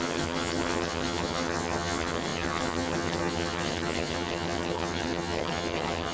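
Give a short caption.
Two steam locomotives, Quincy Railroad No. 2 and Clover Valley Lumber Co. No. 4, work past at close range with a rapid chuffing. A long string of passenger cars follows, rolling by with wheels clicking over the rail joints.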